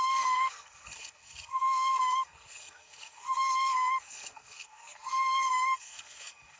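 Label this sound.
reversing alarm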